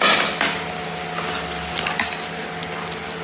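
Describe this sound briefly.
Gloved hands handling a fabric backpack.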